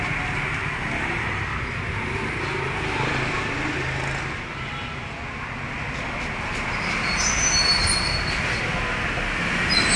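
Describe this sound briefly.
Steady street traffic noise, a continuous rumble and hiss.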